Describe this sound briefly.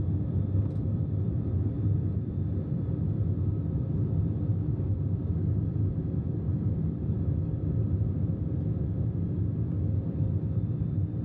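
Airbus A319-100 cabin noise in the climb after takeoff: a steady engine and airflow drone with a few faint steady tones running through it.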